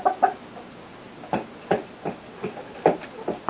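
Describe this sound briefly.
Hens clucking.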